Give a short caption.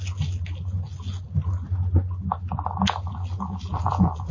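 Steady low running rumble inside a Strizh high-speed train carriage, with repeated crackling and clicking as a plastic packet of earphones is handled and opened, and indistinct voices at times.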